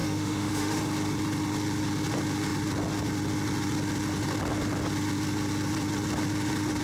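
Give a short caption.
Motorcycle engine pulling hard under acceleration, its note rising steadily.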